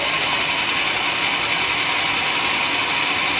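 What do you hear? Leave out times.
Homemade band sawmill running and sawing an old coconut log.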